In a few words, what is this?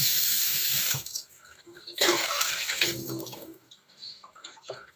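water tap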